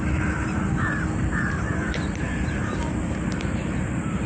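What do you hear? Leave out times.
Crows cawing again and again throughout, over a steady low background noise and a faint steady high hiss.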